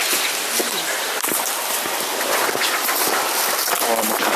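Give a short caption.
Footsteps on a stony dirt path: irregular, uneven crunching steps, with a few brief faint voices in between.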